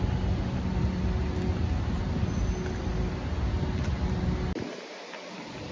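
Street traffic noise with a nearby vehicle engine running: a steady low rumble with a faint hum. About four and a half seconds in it cuts off to a quieter outdoor hiss.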